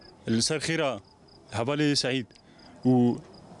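A man speaking in short phrases, with a high, evenly pulsing insect chirp repeating in the pauses between them.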